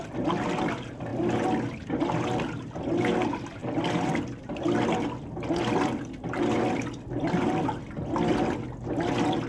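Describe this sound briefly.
Hotpoint HTW240ASKWS top-load washer in its wash agitation.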